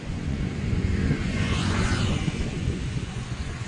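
Car driving along a road: a steady low rumble of engine, tyres and wind. About two seconds in, a brief hiss swells and fades.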